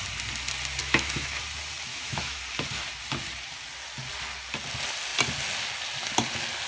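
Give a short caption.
Sliced eggplant, peppers and onion sizzling as they stir-fry in a wok, with a steady frying hiss. A spatula turning the vegetables scrapes and now and then taps sharply against the pan.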